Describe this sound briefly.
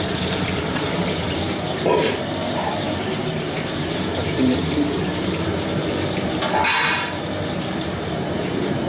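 Sliced onions sizzling in hot oil in an aluminium pot, a steady loud hiss, with a few short knocks against the pot.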